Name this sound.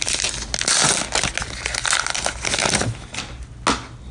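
card pack wrapper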